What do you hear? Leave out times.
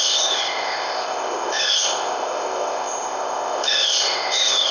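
Songbird calls.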